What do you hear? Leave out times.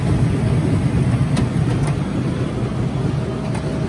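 Potato-handling machinery running: a conveyor belt and crate filler loading seed potatoes into wooden crates, a steady mechanical rumble with potatoes tumbling.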